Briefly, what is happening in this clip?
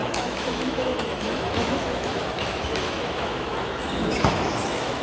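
Table tennis ball clicking off bats and the table in a rally, sharp short ticks in a large sports hall, over a murmur of voices.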